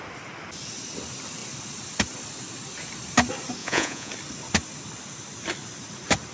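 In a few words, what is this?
digging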